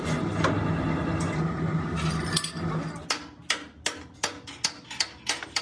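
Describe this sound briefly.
Hydraulic press pushing a truck chassis rail straight: its power unit runs with a steady drone.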